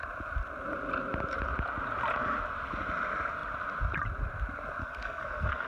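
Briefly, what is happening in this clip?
Underwater sound picked up by a camera held below the surface: a steady muffled water noise with irregular low thumps and a few sharp clicks.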